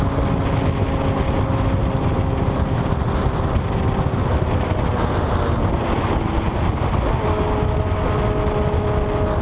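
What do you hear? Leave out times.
Motorcycle engine running hard at highway speed.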